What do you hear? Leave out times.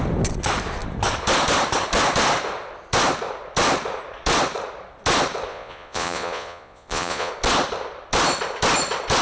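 Semi-automatic pistol fired in rapid strings of shots during a USPSA competition stage, each shot a loud sharp crack with a short ringing tail.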